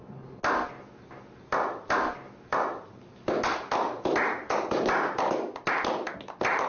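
A slow clap: one person claps at first, about once a second, then others join in from about three seconds in, and the claps come faster and overlap.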